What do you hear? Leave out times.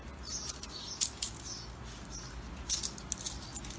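Small birds chirping over and over, high and short, over a steady low rumble.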